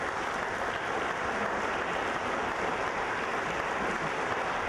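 Audience applause, starting suddenly and continuing steadily.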